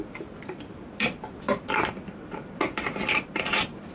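Bottle of malt vinegar being shaken over a plate of chips and put down: a string of faint, irregular sharp clicks and taps, starting about half a second in.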